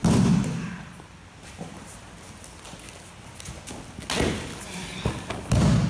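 Bodies hitting the mat in aikido throws and breakfalls: two heavy thuds, about half a second in and near the end, with a lighter one between, each followed by a short echo.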